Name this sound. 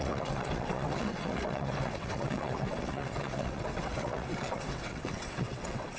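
horse hooves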